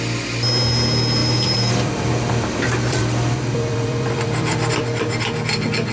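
A hand rubbing across a 3D printer's textured build plate in a quick series of short scrapes, about four a second, near the end, after small printed plastic parts are lifted off it. Earlier, a steady high whine lasts about a second, and there is a single click.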